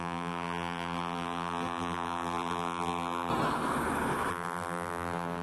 Soundscapes > Urban
voice 14-11-2025 2 car
CarInTampere, vehicle, Car